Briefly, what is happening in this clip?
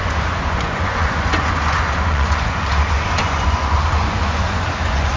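The power liftgate of a 2010 Lexus RX350 finishing its closing travel.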